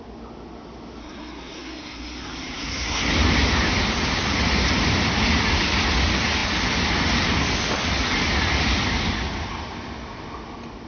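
An N700-series Shinkansen train passing at speed on the adjacent track. Its rushing noise swells over about two seconds, stays loud for about six, then fades away.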